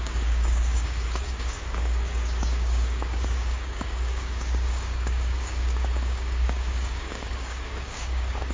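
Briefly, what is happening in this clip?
Footsteps of someone walking on a fresh snow-covered path, over a steady low rumble on the microphone.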